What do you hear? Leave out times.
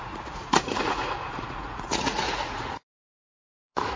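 Tennis rally.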